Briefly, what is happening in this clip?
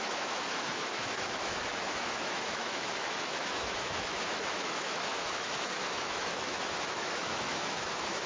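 River rapids rushing steadily, a dense unbroken roar of whitewater heard from a boat running through it.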